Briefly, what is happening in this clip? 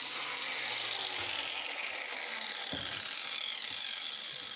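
A few wooden knocks as timber pieces are handled.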